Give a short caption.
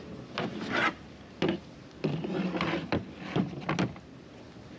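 A plastic cutting board and a wooden rolling pin being set down and slid into place on a table: a series of knocks and scrapes.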